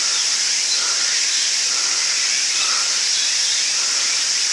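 Steady, high-pitched insect chorus, with faint short chirps about once a second.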